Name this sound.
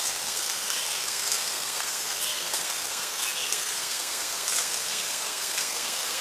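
insect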